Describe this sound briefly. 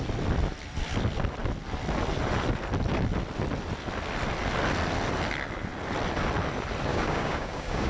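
Storm wind buffeting the microphone over the distant drone of many dirt bike engines racing on the sand.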